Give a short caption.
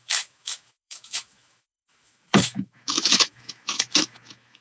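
Megaminx puzzle being turned fast by hand on its last layer: irregular runs of quick plastic clicks and clacks as the faces snap round.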